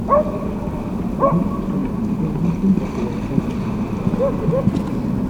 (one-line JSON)
{"title": "East Lighthouse, Battery Parade, Whitby, UK - drainage runnel ...", "date": "2019-12-28 10:25:00", "description": "drainage runnel ... small gap in brickwork to allow rainwater run off ... purple panda lavs clipped to sandwich box to LS 14 ... bird calls ... oystercatcher ... herring gull ... redshank ... turnstone ... background noise ... footfall ... voices ...", "latitude": "54.49", "longitude": "-0.61", "timezone": "Europe/London"}